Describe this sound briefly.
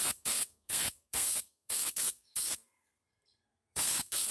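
Paint being sprayed in about a dozen short hissing bursts, in three groups, separated by near silence. This is paint going onto the motorcycle hubs.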